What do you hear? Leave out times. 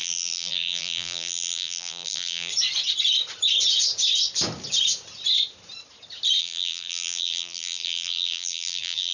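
A flock of budgerigars chattering and warbling, a dense, unbroken stream of short, high chirps with wing flutters now and then.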